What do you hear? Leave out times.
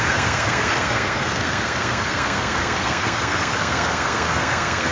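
Heavy rain and floodwater making a steady rushing noise across a flooded street.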